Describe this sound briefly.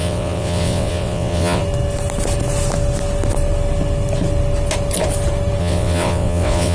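Scattered clicks and knocks of a tight-lidded insulated food container being handled and pried at while someone tries to open it, over a steady faint hum.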